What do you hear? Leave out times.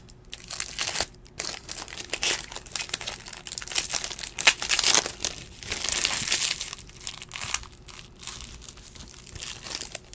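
Foil trading-card pack wrappers being crinkled and torn open by hand close to the microphone, in irregular bursts.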